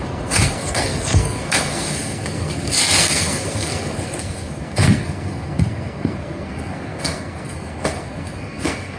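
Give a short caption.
A coconut picker working in a palm tree.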